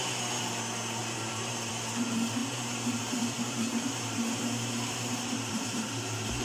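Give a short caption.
Oster countertop blender running steadily, blending a thick liquid mixture: a steady motor hum with noise from the blade churning the mixture.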